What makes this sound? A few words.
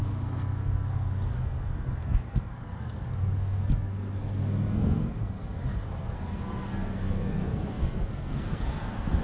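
electric scooter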